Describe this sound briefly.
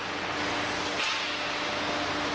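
Steady mechanical running noise with a constant low hum from a silkscreen printing machine.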